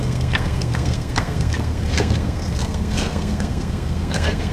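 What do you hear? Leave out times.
Dog gnawing a frozen raw pig's foot, its teeth crunching and scraping on the hard frozen bone and skin in irregular sharp clicks.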